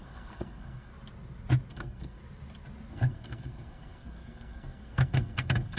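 Automatic transmission shift lever of a 2015 Nissan Sentra being moved through the gears with the engine off, clicking through its detents as the gear changes from R to D to P. There is a single click a little under two seconds in and another just over three seconds in, then a quick run of clicks between about five and six seconds, over a low steady hum. This is the shift-lever position check in the CVT control module reprogramming procedure.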